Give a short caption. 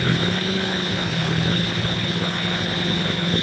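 Neewer FPV quadcopter's motors and propellers buzzing with a high steady whine, the pitch dipping and rising again and again as the throttle changes. A few short bursts of rushing wind noise come through.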